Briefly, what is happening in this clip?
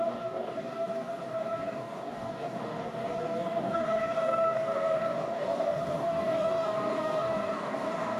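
Electric train accelerating.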